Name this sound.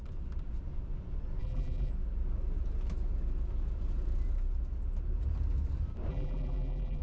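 bus engine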